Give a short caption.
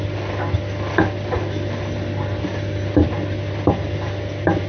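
Kitchen work knocking on a counter: about seven separate knocks and taps at uneven intervals, over a steady low hum.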